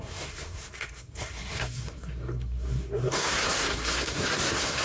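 Brown packing paper crinkling and rustling as it is pulled out of a cardboard shipping box, starting a little over three seconds in after a few faint handling clicks.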